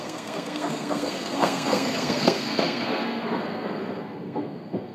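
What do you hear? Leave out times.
Toyama Chihō Railway 14760-series two-car electric train pulling into the station, its wheels clacking over the rail joints.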